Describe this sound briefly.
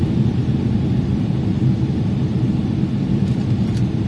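Airliner cabin noise on landing approach: a loud, steady low rumble of the jet engines and rushing air, heard from a window seat with the wing flaps extended.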